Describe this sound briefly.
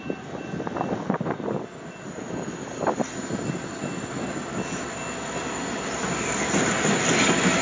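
Diesel locomotive of an MBTA commuter train sounding its multi-note air horn for a grade crossing.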